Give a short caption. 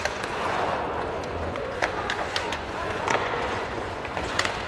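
Live ice hockey game: indistinct shouts from players and the arena over a steady rink ambience, with frequent sharp clicks and knocks from sticks and puck.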